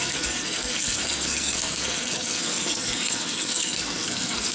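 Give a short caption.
Bell pepper pieces stuffed with minced fish frying in hot oil in a wok: a steady sizzle with fine crackling.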